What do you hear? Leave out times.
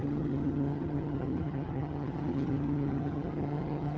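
Cabin noise of the Disney Resort Line monorail running between stations: a steady low rumble with a steady hum.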